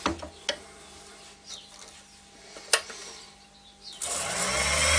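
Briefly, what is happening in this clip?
A few light clicks and knocks.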